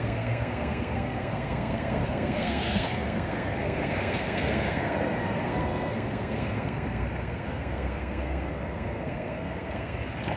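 Downtown street traffic with articulated city buses driving past, a steady rumble, and a short hiss about three seconds in.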